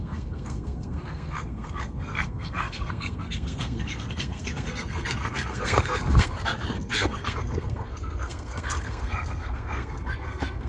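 A dog panting near the microphone in quick, even breaths, with a short knock about six seconds in.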